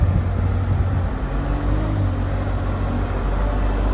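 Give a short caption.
Diesel engine of a Dieci Runner 40.13 telehandler running while its boom and bucket are worked.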